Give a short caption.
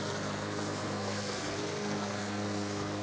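Honda HRX217 lawn mower's single-cylinder engine being started.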